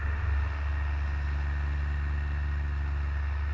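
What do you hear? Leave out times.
Paramotor engine and propeller running steadily in flight, a constant low drone with a steady high whine over it.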